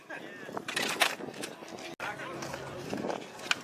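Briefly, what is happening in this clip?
Skateboard wheels rolling over concrete, with many sharp clacks and slaps of the board against the ground.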